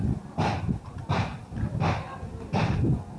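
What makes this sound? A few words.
footsteps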